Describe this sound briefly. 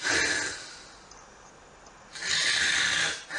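A man snoring in his sleep.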